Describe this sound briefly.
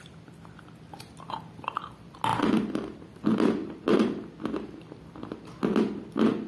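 A lump of edible chalk of the 'Damsky Kapriz' variety bitten and chewed.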